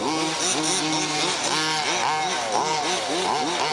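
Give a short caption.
Two-stroke petrol engines of 1/5-scale RC cars racing. Their high-pitched buzz revs up and down again and again as the cars accelerate and back off, with overlapping rises and falls from more than one engine.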